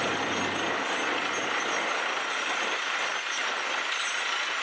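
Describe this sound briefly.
Truck-mounted borewell drilling rig running under load while drilling, a loud, unbroken din of engine, air compressor and down-the-hole hammer, with air blowing wet rock cuttings out of the hole around the drill pipe.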